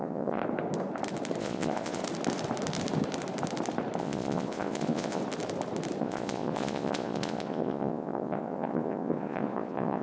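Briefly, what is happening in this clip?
New Year's Eve fireworks and firecrackers popping and banging without pause all over the town, at many distances.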